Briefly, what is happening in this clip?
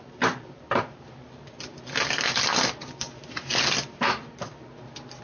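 A tarot deck being shuffled by hand.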